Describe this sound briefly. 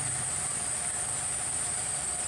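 Steady, high-pitched insect chirring.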